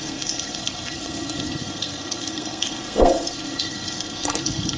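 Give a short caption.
Vada batter deep-frying in hot oil in a steel kadai, the oil sizzling steadily with small crackles.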